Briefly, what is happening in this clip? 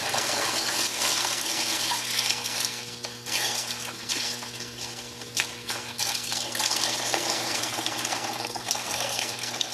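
Engine coolant draining out of an LS V8's partly unbolted thermostat housing, a steady pouring and splashing stream into a catch container that eases slightly as the block empties.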